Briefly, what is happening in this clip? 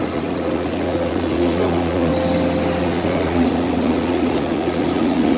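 Busy street traffic: a steady wash of passing motorbike and car engines.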